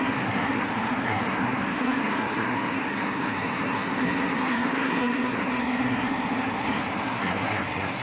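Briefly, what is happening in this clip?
Heavily loaded logging truck's engine pulling hard at low speed through mud.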